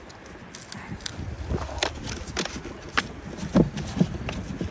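Hands pressing and smoothing a self-adhesive EVA foam pad onto a trolling-motor foot pedal: scattered soft taps, rubs and clicks, more of them from about two seconds in, over a low rumble of wind on the microphone.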